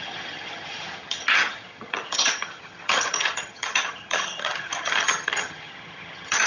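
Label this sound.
wooden pieces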